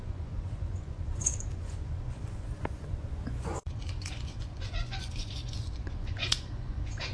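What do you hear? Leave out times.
A domestic cat meowing in a series of short calls over a low steady hum.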